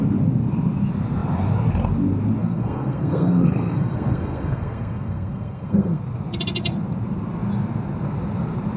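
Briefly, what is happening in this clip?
Ride-along road noise from a Kymco SZ150 scooter creeping through congested motorcycle traffic: a steady low rumble of its engine and the surrounding motorbikes and cars that swells and eases.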